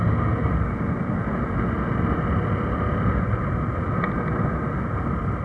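Motorcycle riding at a steady cruising speed: the engine running evenly under wind and road noise on the bike-mounted camera.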